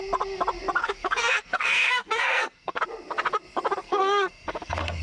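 Chickens clucking and squawking, with a couple of harsh squawks about one and a half seconds in and a rising call near the end, over scattered taps and rustles.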